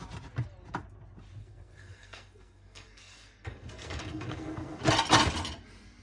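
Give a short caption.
Plastic and metal clatter of a Beko dishwasher being reassembled.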